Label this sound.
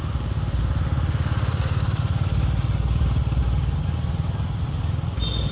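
background rumble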